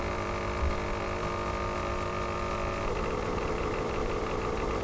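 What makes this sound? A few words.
machine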